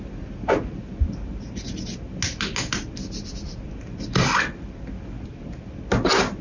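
Small plastic beads clicking and rattling faintly as hands drop and sort them into a metal muffin tin, a quick run of light clicks in the middle. Near the end come two louder scrapes as a small plastic screw-top pot of beads is handled and its lid twisted off.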